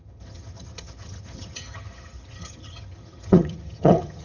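A cloth rag rubbing over the cast-iron body of a Stanley No. 7 jointer plane, wiping off residue, with newspaper rustling under it. Two sharp knocks near the end as the heavy plane body is handled, the second the loudest.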